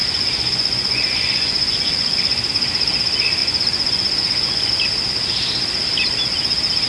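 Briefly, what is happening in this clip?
Bush ambience: a steady, high-pitched insect trill.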